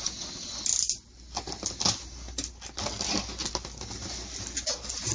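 A cardboard mailer and its packing being handled and opened by hand: an irregular run of rustling, crinkling and small knocks.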